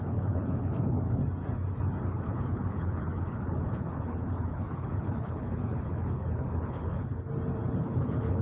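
Steady road and engine noise heard from inside a moving car's cabin at highway speed: a low, even rumble of tyres and engine.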